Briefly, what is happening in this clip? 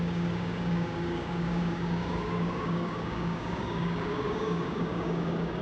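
Subway train of the R211 type, its electrical equipment giving a steady hum while it stands.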